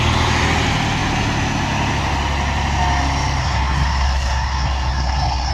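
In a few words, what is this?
truck engine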